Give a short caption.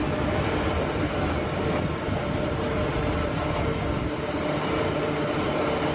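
Freight train of loaded cement tank wagons rolling past close by: steel wheels rumbling and clattering over the rails in a steady, loud run.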